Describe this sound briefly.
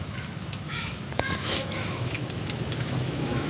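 Night insects trilling in one steady, unbroken high-pitched drone, over a low background hum.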